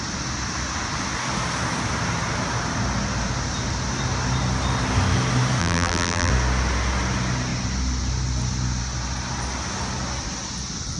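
Road traffic: cars driving past, their tyre and engine noise swelling to a peak about five seconds in and then fading.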